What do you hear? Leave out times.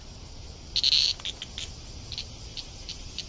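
Insects chirping in short, high chirps.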